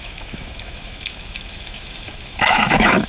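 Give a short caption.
Muffled underwater sound, as heard by a camera below the surface: a faint hiss with scattered clicks and a few short bubbly gurgles.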